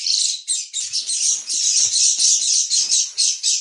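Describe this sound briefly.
White-eyes (pleci) chirping and twittering in rapid, high-pitched notes, a lure call used to draw in wild white-eyes.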